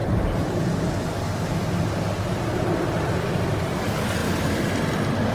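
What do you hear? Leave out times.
Automatic tunnel car wash heard from inside the car, with a steady rumble of wash machinery.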